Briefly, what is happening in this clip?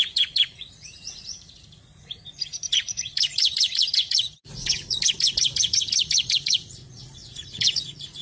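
Bar-winged prinia (ciblek) singing.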